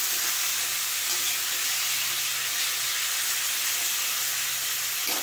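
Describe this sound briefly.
Potato and cauliflower pieces frying in hot mustard oil in a kadai.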